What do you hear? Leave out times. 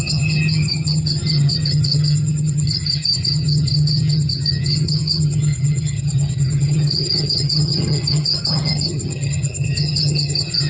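Night insects: crickets chirping in repeated trains of rapid pulses over a steady high insect trill.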